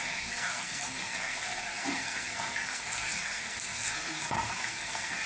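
Knife peeling the papery skin off a red onion: soft crackles and small clicks over a steady hiss, with one sharper click about four and a half seconds in.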